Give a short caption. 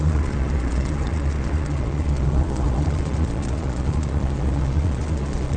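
Steady road noise inside a car's cabin at highway speed: a low rumble of tyres on wet pavement.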